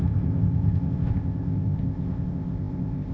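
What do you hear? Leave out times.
Cabin noise of a Boeing 787-9 on final approach: a steady rumble of engines and airflow heard from inside the passenger cabin, with a faint steady whine over it.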